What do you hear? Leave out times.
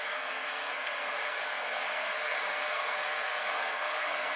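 John Deere crawler tractor's engine running steadily under load as it pulls a seven-furrow mounted plough, with a steady drone that grows louder as the machine approaches.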